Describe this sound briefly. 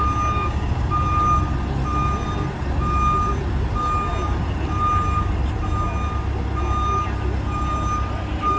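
Telehandler's backup alarm beeping in a steady, evenly spaced series, with the machine's engine running low underneath as it moves.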